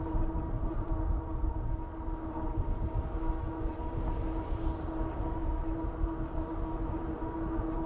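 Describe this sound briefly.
Electric bike motor whining steadily at cruising speed, as a hum of several fixed tones, over wind rushing across the microphone and tyre and road noise.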